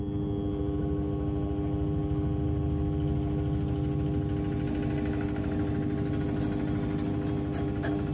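Small benchtop metal lathe running steadily, its motor giving a steady hum while a tool bit turns the inside of a motorcycle clutch drum. The cutting noise grows from about halfway, and regular sharp ticks come in near the end.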